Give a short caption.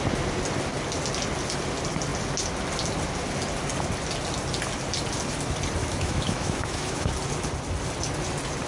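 Heavy wind-driven rain in a tropical-storm gust: a steady hiss of rain with many sharp ticks of drops striking close by, and gusting wind rumbling on the microphone.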